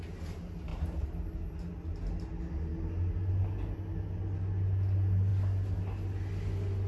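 2006 Fujitec hydraulic lift running, heard from inside the car: a steady low hum and rumble that grows stronger about three seconds in and then holds.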